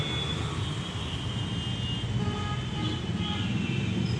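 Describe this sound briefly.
Busy street traffic: a steady rumble of vehicles with short, high horn toots now and then.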